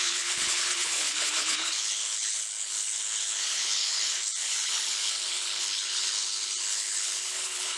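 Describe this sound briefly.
Small electric power tool running on wood, a steady motor whine under a rasping noise.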